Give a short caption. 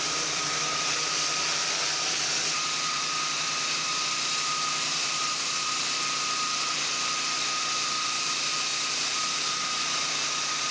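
Pressure washer running while a 20-inch stainless steel surface cleaner with a front nozzle broom sprays hot water onto concrete: a steady hiss of water jets over an engine hum with a constant whine.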